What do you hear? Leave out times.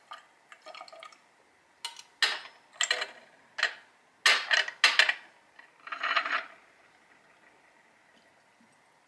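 Glassware being handled to pour liquid tincture into a small amber glass dropper bottle through a stainless steel funnel. Faint fiddling with bottle and cap comes first.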